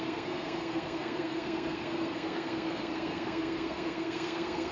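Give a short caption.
Baltiets metro train standing with its doors open, giving a steady electrical hum over a constant hiss of equipment and ventilation.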